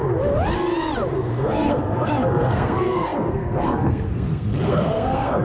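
FPV quadcopter's electric motors and propellers whining, the pitch swooping up and down again and again as the throttle is punched and eased.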